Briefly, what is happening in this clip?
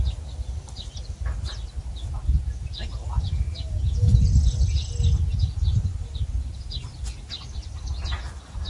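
Low outdoor rumble of wind on the microphone with faint bird chirps.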